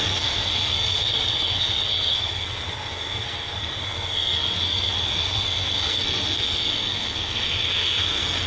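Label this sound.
motorcycle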